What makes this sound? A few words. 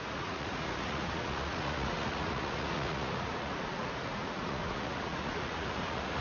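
surf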